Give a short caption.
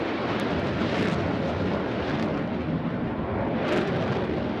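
Eurofighter Typhoon's twin Eurojet EJ200 turbofans in afterburner during a tight minimum-radius turn: a loud, steady rushing jet noise with a few sharp crackles.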